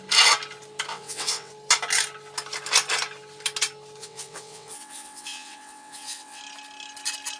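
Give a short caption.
Scattered clicks and knocks of handling at the saw.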